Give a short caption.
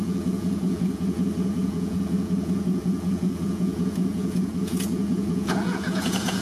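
LuAZ's petrol engine running while warming up after a restart, all cylinders firing with no knocking.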